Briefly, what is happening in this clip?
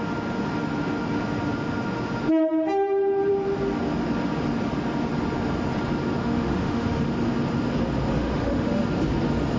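A train horn sounds two short notes.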